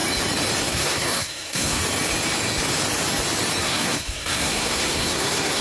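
Electric angle grinder with an abrasive disc grinding rust off a steel shovel blade: a loud, continuous grinding noise that eases twice for a moment, about one and a half seconds in and again about four seconds in.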